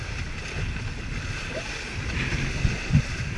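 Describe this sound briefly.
Wind buffeting the microphone and water rushing along the hull of a Prindle 18-2 catamaran sailing fast through chop.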